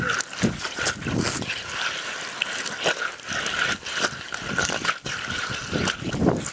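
Irregular crunching steps on ice-covered ground, with uneven low rumbles on the microphone and scattered short clicks.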